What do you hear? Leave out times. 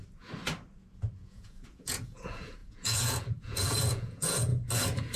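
Ratcheting driver with a PH2 Phillips bit clicking in short rasping bursts, one for each back-and-forth stroke, as it unscrews the handle screw of a laundry sink faucet.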